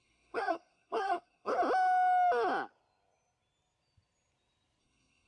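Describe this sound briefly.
Loud barred-owl hooting from a turkey hunter's owl locator call: a run of three hoots.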